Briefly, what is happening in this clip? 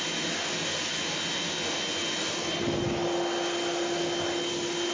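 Hose-fed pet blow dryer blowing a steady rush of air.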